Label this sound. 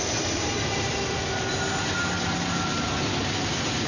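freight train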